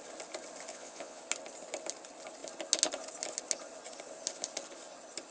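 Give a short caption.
Wire whisk stirring a thick, wet dosa batter of gram flour and rice flour in a plastic bowl, with many irregular clicks and taps of the wires against the bowl.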